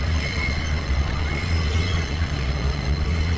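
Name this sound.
diesel locomotive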